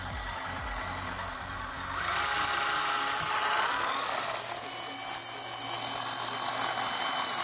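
Brushed electric motor and gear drivetrain of a custom steel 8x8 RC truck running with the wheels spinning free on the bench, a steady motor and gear whine. About two seconds in it gets louder and the whine climbs as the throttle is opened, then it holds steady and eases off near the end.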